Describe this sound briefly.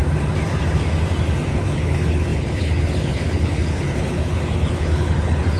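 Railway station ambience: a steady low rumble of an idling diesel locomotive.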